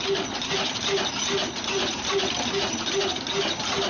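Old Ruston Hornsby horizontal single-cylinder diesel engine running steadily at slow speed, with a regular beat about two and a half times a second and metallic clatter.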